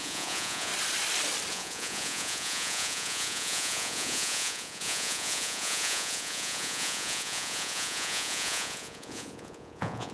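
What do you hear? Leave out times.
Large sheets of thin, crisp white sail cloth rustling and crackling as they are gathered and pulled by hand.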